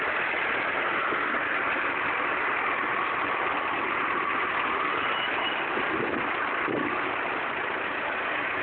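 Road traffic in a jam: car engines idling and running slowly, a steady hum of traffic noise.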